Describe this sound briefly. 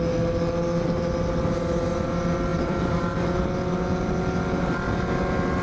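Kawasaki Z750's inline-four engine under way at steady cruising speed, its note rising slowly as it gains speed, over steady wind and road noise.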